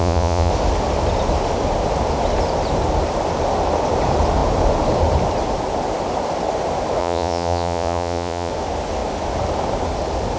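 Steady outdoor bush background noise with a low rumble underneath, and a few faint, high bird chirps now and then.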